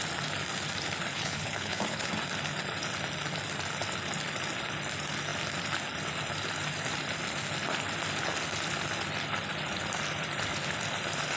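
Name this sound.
frying food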